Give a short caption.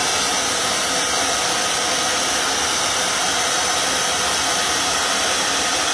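Handheld hair dryer running steadily, blowing on freshly painted navy blue to make it dry faster.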